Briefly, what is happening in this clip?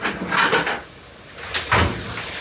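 Kitchen cupboard doors and drawers being opened and shut and kitchenware clattering, as someone rummages through them: a string of irregular knocks and rattles.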